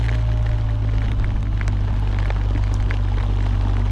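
BMW R1250 GS Adventure's boxer-twin engine running steadily at low road speed in heavy rain. Scattered, irregular ticks of raindrops striking the bike and camera sound over a hiss of wind and spray.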